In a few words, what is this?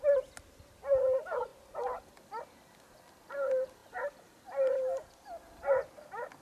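dog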